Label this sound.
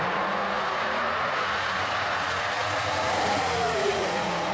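car engine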